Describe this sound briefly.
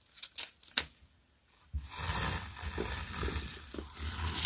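Tearing and crinkling in three long stretches, with a couple of sharp clicks in between.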